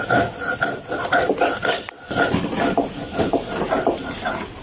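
Stone roller rubbed back and forth over a stone grinding slab (shil-pata), grinding soaked rice with a little water into a fine paste, in rasping strokes about two or three a second. The grinding stops about two seconds in, and scattered light knocks follow.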